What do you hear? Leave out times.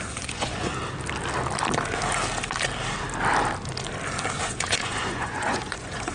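Hands crumbling red dirt into water in a plastic basin and squeezing it into a thick mud: continuous wet squishing and sloshing, dotted with small sharp splats and drips.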